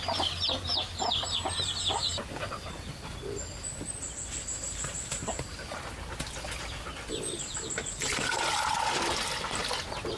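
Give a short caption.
Farmyard background of chickens clucking and birds calling.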